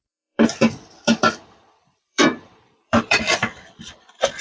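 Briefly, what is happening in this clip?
A metal spatula clinking and scraping against a steel plate and a metal kadai as fried fish pieces are slid one at a time into boiling gravy: a string of short, sharp clinks and taps, irregularly spaced.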